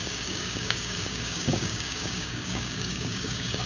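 Kitchen tap running steadily into a stainless-steel sink as asparagus spears are rinsed, with one sharp snap about a second in as a spear is broken.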